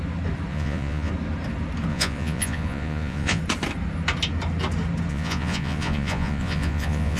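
Metal sway bar link hardware clinking as it is handled by hand: a few sharp, separate clinks, the loudest two close together about three seconds in, over a steady low hum.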